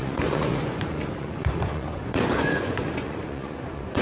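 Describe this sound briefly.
Fireworks display.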